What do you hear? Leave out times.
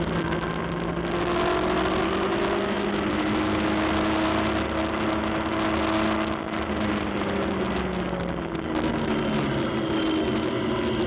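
Onboard sound of a 1300cc Locost race car's engine at racing speed, its revs rising and falling again and again.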